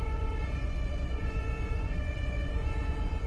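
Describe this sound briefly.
Emergency vehicle's two-tone siren.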